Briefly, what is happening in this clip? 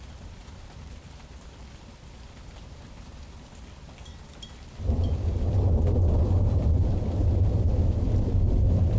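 Thunder.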